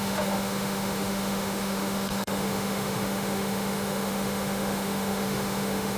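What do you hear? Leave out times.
A steady low electrical hum under quiet room tone.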